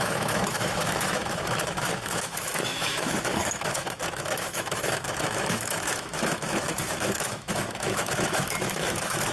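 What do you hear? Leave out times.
Magnetic incline conveyor dragging small stamped steel parts up out of a heaped hopper. The parts make a dense, continuous clatter and clinking as they rattle against each other and the textured metal bed.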